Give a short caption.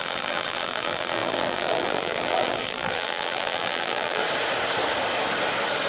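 Steady mechanical running noise from a portable engine generator and the corded handheld power tools the crew is running at the snow fence posts, with road traffic mixed in.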